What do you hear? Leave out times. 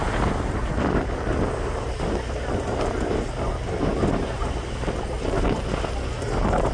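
Wind buffeting the microphone on a car ferry's open deck, over the steady low rumble of the ship underway.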